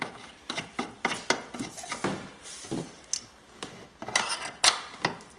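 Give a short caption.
Irregular metal clinks and knocks as the steel motor plate of a dough mixer is handled on its stainless steel pot and its knob is worked by hand.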